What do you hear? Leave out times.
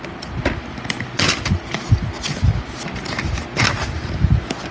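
Irregular sharp clicks and taps of a plastic DVD case being handled.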